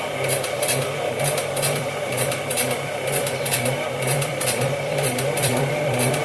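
Sieg SC3 mini lathe turning slowly at about 160 RPM while a clamp-type knurling tool presses its knurl wheels into the spinning bar: a steady motor hum with a regular ticking about twice a second.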